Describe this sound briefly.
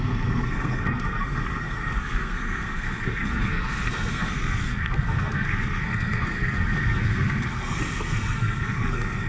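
Underwater ambience picked up through a dive camera: a steady low drone of boat engines.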